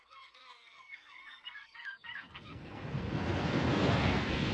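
Seabirds calling, many short chirping cries overlapping for the first two seconds or so. Then a rush of wind and water noise swells up and drowns them out, becoming the loudest sound.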